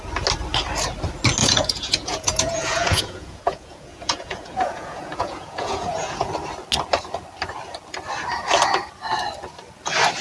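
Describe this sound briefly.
Plastic clicks, knocks and rubbing from hands handling and reassembling a blender's motor base and its power cord.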